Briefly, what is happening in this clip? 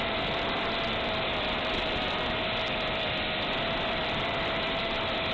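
Eachine Racer 250 quadcopter's brushless motors and propellers in flight, heard through the onboard camera over an analog video link: a loud, steady whine that wavers slightly in pitch with the throttle, under heavy hiss.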